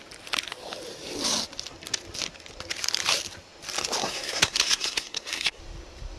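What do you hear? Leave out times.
A sheet of cardboard being handled and cut by hand.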